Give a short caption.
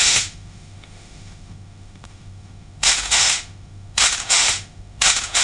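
Canon Motor Drive MA firing a Canon SLR: five separate shots, each a sharp shutter click followed at once by a short motor whir as the drive advances the film.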